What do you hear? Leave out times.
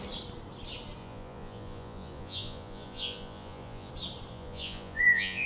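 Small birds chirping and twittering.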